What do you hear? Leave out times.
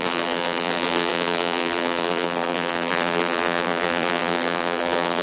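Steady, even rushing noise of a factory hall.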